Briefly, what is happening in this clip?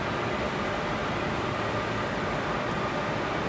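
Steady outdoor city noise of traffic far below.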